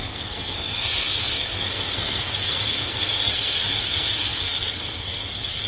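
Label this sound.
motorcycle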